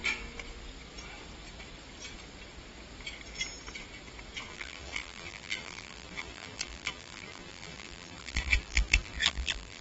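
Hooves of a driven animal walking on a dirt track, with scattered light clicks and knocks from the harness and cart. A run of louder knocks with low thumps comes about eight and a half seconds in.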